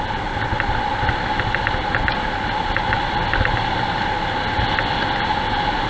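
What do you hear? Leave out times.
Wheels of a dog-pulled training rig rolling over a gravel road.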